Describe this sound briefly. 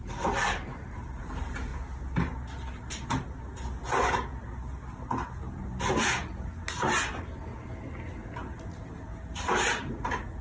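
Kitchenware being handled at a kitchen counter and sink.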